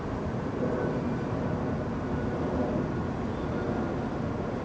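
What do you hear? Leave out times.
Steady low rumble of a London Underground train moving slowly over the tracks in the distance, with a faint thin whine above it.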